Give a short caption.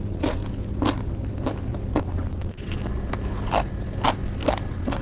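Close-up eating: biting and chewing crisp raw lettuce and cabbage leaves with spicy instant noodles, many sharp crunches one after another, over a steady low hum.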